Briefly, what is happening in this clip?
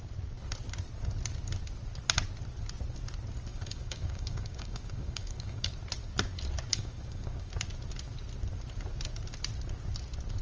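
Wood fire crackling in a rocket stove: irregular sharp pops and clicks over a steady low rumble.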